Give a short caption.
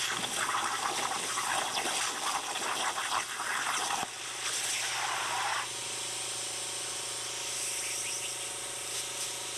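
CNC plasma table's torch cutting steel plate over a water table: a loud, steady hiss of the plasma arc over a constant hum, with water splashing under the cut.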